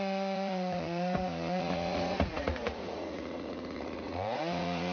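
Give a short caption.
Petrol chainsaw running at high revs while cutting through a large oak branch.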